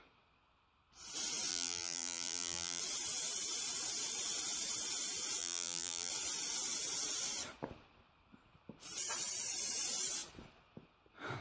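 Aerosol insecticide can spraying in two bursts: a long, steady hiss of about six seconds, then a short burst of about a second and a half.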